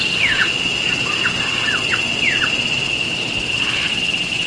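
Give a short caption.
Tropical forest ambience: several birds calling over a steady high insect drone.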